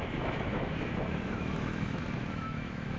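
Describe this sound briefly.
Wind rushing over the microphone of a moving motorcycle, with its engine running steadily underneath.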